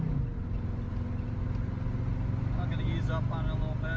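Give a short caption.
Car engine heard from inside the cabin, pulling at part throttle with its pitch rising.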